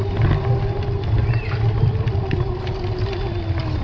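Bicycle ride over brick pavement: a fluttering low rumble of wind on the microphone and tyres on the bricks, with small rattling clicks. A steady whirring hum runs under it and drops slightly in pitch about three and a half seconds in.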